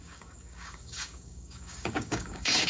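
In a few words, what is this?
impact driver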